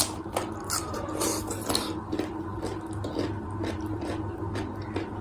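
Close-up bite into a crisp cucumber slice with a sharp crunch just after the start, followed by steady crunchy chewing, about three chews a second.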